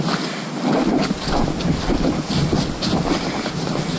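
Footsteps crunching on a wet gravel-and-dirt road at a walking pace.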